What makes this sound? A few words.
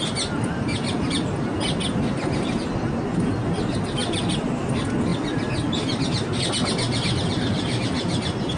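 bird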